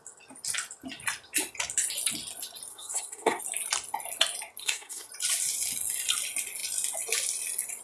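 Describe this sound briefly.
Beef rib meat sizzling on a hot iron griddle.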